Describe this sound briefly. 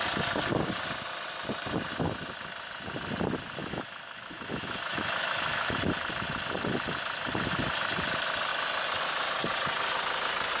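A 2010 Hyundai iMax van's 2.5-litre four-cylinder turbo-diesel engine idling steadily, heard up close in the open engine bay, with scattered low thumps.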